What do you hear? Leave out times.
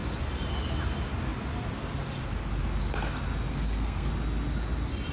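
Open-air ambience.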